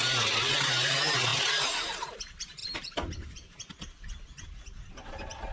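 Stihl line trimmer edging, running steadily and then stopping about one and a half seconds in. In the quiet that follows, birds chirp, and near the end a motor starts up again.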